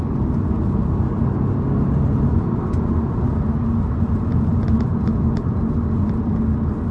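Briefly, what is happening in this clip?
Audi S3 saloon's turbocharged four-cylinder engine and road noise heard from inside the cabin while driving.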